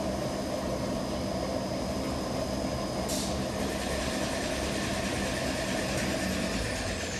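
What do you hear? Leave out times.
Sm-Tk-150 toilet paper and kitchen towel converting line with three-colour flexo printing running at speed, a steady machine noise with a high whine.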